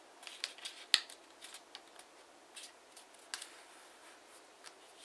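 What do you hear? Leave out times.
A square of TANT origami paper being folded and creased by hand: irregular crisp rustles, rubs and sharp clicks as fingers press and run along the folds, with a few louder snaps.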